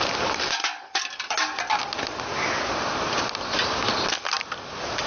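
Handheld camera being jostled: irregular clicks, knocks and rustling, with two sharper clicks about half a second in and halfway through.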